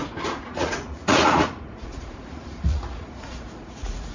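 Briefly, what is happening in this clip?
Handling noise: a quick run of light clicks and knocks.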